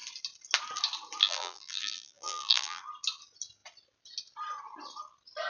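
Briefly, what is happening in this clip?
Hot oil crackling and popping in a wok as pork sausage (mu yo) fries.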